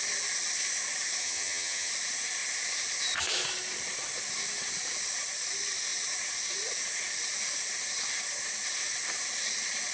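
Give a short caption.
Steady high-pitched drone of a forest insect chorus, with a bird's short descending whistled notes in groups of two or three and a few small clicks and rustles.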